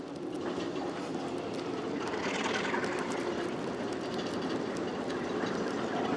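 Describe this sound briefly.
A cut of empty tank cars rolls past at low speed, their wheels clicking and clunking over the rail joints.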